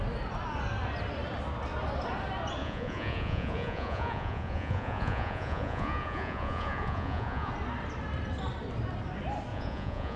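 Dodgeballs bouncing and hitting the hard gym floor and players during play, with many players' voices and calls echoing around a large sports hall.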